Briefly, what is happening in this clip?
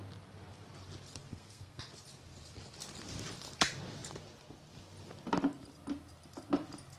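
A few light clicks and knocks as the steel jar is handled and set on its base.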